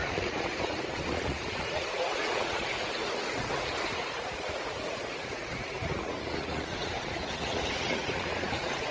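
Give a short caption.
Small sea waves lapping and washing over a shallow, stony shore: a steady watery wash that swells and eases with each wave.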